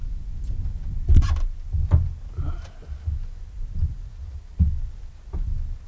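Irregular dull thuds and a few light knocks from a straight-edge tool worked along a boat's window frame to smooth sealant, over a low steady rumble.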